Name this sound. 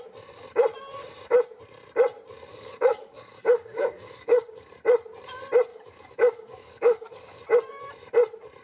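dog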